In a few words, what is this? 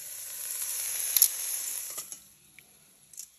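shells in pot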